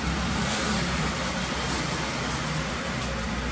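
Steady low rumble and hiss of background noise, even throughout with no distinct events.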